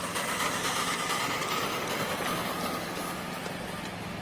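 Ride-on miniature railway locomotive running along the track, with a steady high ringing over a running noise that eases off after about three seconds as it pulls away.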